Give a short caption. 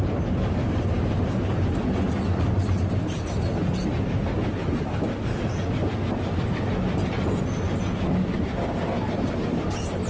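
Narrow-gauge passenger train running on the track, heard from aboard a carriage: a steady, loud rumble of wheels on rail with clicking over the joints and some wheel squeal as the train rounds a curve.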